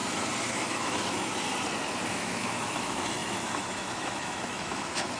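Steady running noise of a kiddie jeep ride, the small cars rolling around their guide track, with a brief click about five seconds in.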